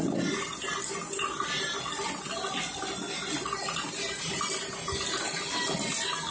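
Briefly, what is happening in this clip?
Zucchini pancake sizzling in oil in a nonstick frying pan, a steady hiss with fine crackling.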